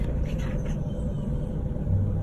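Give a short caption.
Paper rustling as a sticker-book page is turned by hand.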